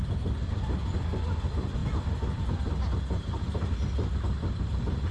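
Compact portable steel roller coaster train being pulled up the lift hill: a steady low rumble of the lift chain with rapid, continuous clicking and clanking of the chain and anti-rollback ratchet.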